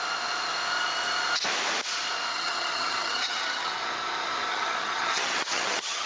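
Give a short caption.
Pneumatic pull-type rivet gun hissing compressed air.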